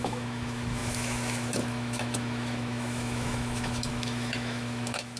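Scattered sharp metallic clicks and taps of a hand tool working the steel cotter pin on a UTV's front axle hub nut, about six of them, over a steady low hum.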